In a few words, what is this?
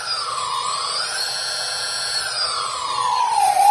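drone motor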